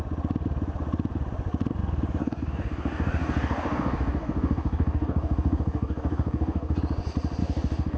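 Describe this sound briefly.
Apollo 250cc dirt bike's single-cylinder four-stroke engine idling steadily with the bike at a standstill.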